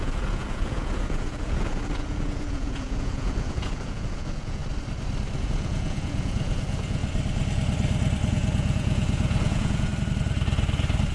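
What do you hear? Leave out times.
Harley-Davidson Dyna Fat Bob's Twin Cam V-twin running under way at road speed.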